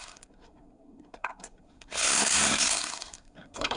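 Cordless electric ratchet wrench with a 10 mm socket running in one burst of about a second, about two seconds in, loosening a bolt. A few clicks and rattles follow near the end.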